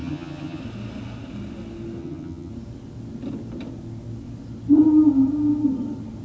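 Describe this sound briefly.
Great Dane puppies play-barking and growling as they wrestle.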